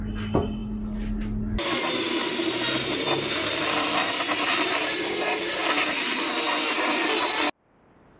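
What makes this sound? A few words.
power tool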